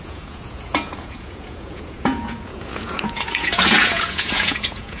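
Water splashing and sloshing in a pot crowded with live fish, with a couple of sharp knocks against the pot early on and a busy spell of splashing just past the middle.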